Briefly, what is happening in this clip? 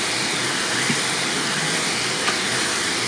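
Garden hose spray nozzle spraying water onto bare dirt: a steady, even hiss of spray.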